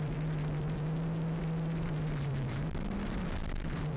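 Toyota 4E-FTE 1.3-litre turbocharged four-cylinder engine pulling hard under load, heard from inside the car over road and wind noise. The revs hold steady, drop about two seconds in, briefly rise, and settle again near the end.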